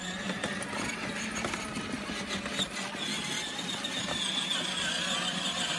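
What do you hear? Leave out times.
The electric drive motors and plastic gearboxes of a 24-volt ride-on toy car whining steadily under way, a high whine that wavers slightly in pitch as the load changes.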